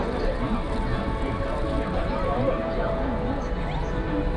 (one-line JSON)
{"title": "Putuo District, Shanghai - Square in front of the station", "date": "2013-11-23 13:50:00", "description": "The crowd, Waiting for a friend to greet the arrival of sound and conversation, TV station outside wall advertising voice, Zoom H6+ Soundman OKM II", "latitude": "31.25", "longitude": "121.45", "altitude": "5", "timezone": "Asia/Shanghai"}